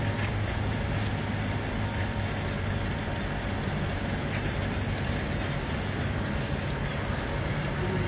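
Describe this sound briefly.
Steady low rumble of outdoor background noise, with a handful of faint sharp taps scattered through it.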